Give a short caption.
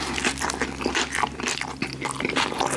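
Close-miked biting and chewing of a Subway tuna sandwich with cucumber and green pepper on toasted cheese bread.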